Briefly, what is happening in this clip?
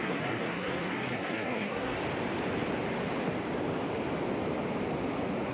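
Steady rush of river water spilling over a low dam and running over rocks in the shallows.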